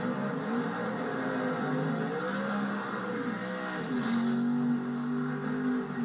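Drag-race Chevrolet Nova V8 engines revving during burnouts, the pitch rising and falling, heard through a television speaker with no deep bass.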